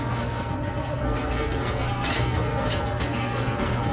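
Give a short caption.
Steady hum of a telephone switching equipment room.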